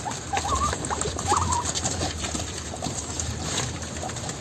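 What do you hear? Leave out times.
A herd of guinea pigs feeding on fresh grass stalks: a faint, steady patter of small clicks from chewing and rustling leaves.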